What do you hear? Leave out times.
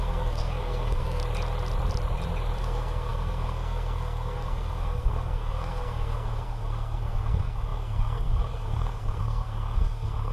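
Kubota M6040SU tractor's diesel engine running steadily under load while it pulls a disc plough through dry soil, with a steady whine over the low engine note. It grows slightly fainter as the tractor moves away.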